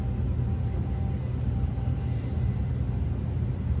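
Steady low hum and rumble with a faint even hiss over it, unchanging throughout, with no distinct events.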